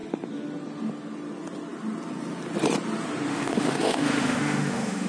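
Handling knocks and scrapes against a thin clear plastic cup, the loudest about three seconds in, with a few more just after. Under them is a steady low hum that swells in the middle and fades near the end.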